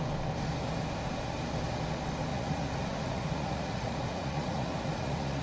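Camper's wall-mounted window-type air conditioner running with its compressor and fan on: a steady, even hum and blowing noise.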